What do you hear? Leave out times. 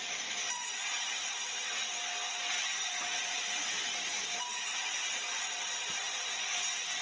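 Large sawmill band saw running and ripping a wooden slab lengthwise into boards, a steady high-pitched rushing noise of blade and wood with no pauses.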